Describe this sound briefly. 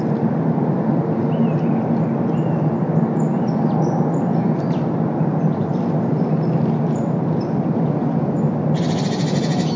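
Steady city traffic noise, loud and unbroken.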